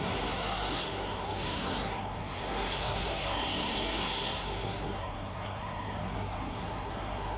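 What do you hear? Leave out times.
Electric polishing motor running with a steady hum, the anodized aluminium footrest bracket pressed against its wheel in stretches with a rubbing hiss as the metal is polished.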